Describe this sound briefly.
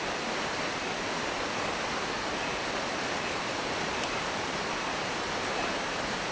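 Fast, rain-swollen river rushing over rocks in a steady, even wash of water noise.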